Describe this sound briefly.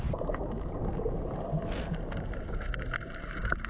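Shallow water sloshing with wind on the microphone.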